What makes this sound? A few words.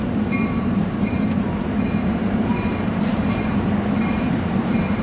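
train bell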